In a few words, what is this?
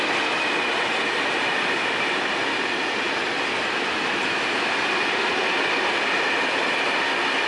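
freight train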